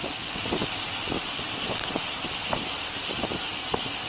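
Steady rushing wind and road noise from riding a bicycle along a paved path, picked up by a handlebar-mounted camera, with a few sharp clicks, the loudest about two seconds in.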